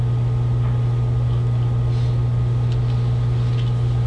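Steady low hum of room background noise, unchanging and with no other sounds.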